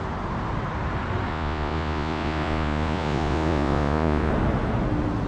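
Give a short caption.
Street traffic noise with steady low rumble.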